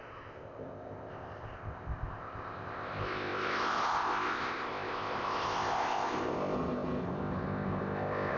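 A Boeing 777-300ER's twin GE90-115B turbofans at takeoff thrust as the airliner climbs out. The jet roar swells over the first four seconds or so, then holds loud, with a steady high whine running through it.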